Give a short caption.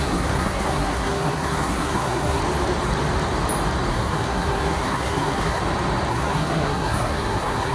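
Steady running noise of a PVC tarpaulin production line, the sheet moving over the rollers.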